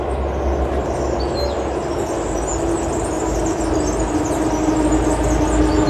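EP09 electric locomotive approaching from far off at the head of a passenger train: a faint steady hum that slowly grows louder, with small birds chirping.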